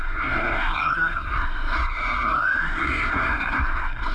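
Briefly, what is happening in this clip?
An RC buggy's electric motor and drivetrain whine, heard from on board.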